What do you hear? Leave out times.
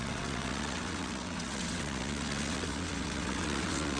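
Off-road 4x4 SUV engines working through mud, revving up and down in pitch as the vehicles crawl over the ruts.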